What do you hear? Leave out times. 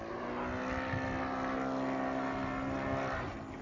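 Single-engine propeller plane flying overhead.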